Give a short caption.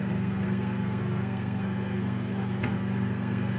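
Steady low electrical hum of equipment running under load, with a few faint clicks.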